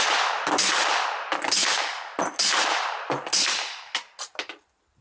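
Five suppressed 9mm pistol shots from a Glock 19 with a SilencerCo Octane 45 suppressor, firing Tula 115-grain ammunition, about one shot a second. Each shot is followed by a fading echo, and a few fainter sharp ticks come after the last one.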